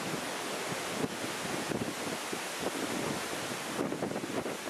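Steady wind from the approaching Hurricane Sandy rushing through leafy trees, with wind buffeting the microphone.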